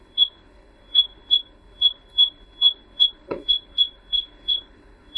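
Hobby LiPo balance charger's buzzer giving a short high beep with each button press as its menus are stepped through, about fifteen beeps at two or three a second. One soft click just past halfway.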